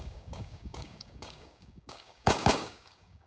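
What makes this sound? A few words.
pistol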